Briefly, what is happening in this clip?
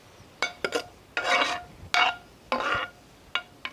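A skillet and serving spoon clinking against ceramic bowls as escovitch topping (pickled onions, peppers and carrots in vinegar) is spooned and poured over fried fish: about ten sharp clinks, each with a short ring, mixed with brief slides and splashes of the vegetables and liquid.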